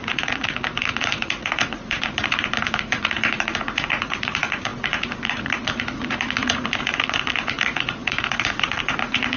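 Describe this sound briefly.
Fast, continuous typing on a custom Tofu 60 mechanical keyboard with lubed and filmed Gateron Milky Yellow linear switches on a polycarbonate plate, with a tape-modded PCB and no foam.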